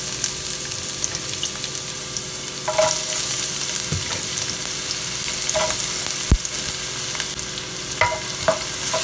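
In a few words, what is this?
frying food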